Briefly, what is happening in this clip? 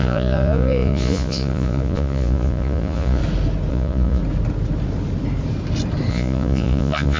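Steady low rumble of a moving car heard from inside the cabin, its engine and road noise.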